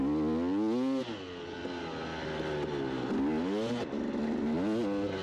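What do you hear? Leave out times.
A 2016 KTM 250 XC's two-stroke single-cylinder engine under hard riding, its pitch climbing and falling over and over as the rider accelerates, shifts and rolls off the throttle, heard up close from the bike.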